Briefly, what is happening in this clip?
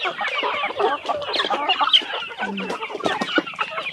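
A flock of hens clucking over feed, many short calls overlapping at once, with scattered sharp clicks among them.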